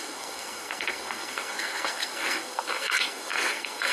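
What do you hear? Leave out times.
Handling noise of a sanding disc being fitted onto an angle grinder's spindle by hand.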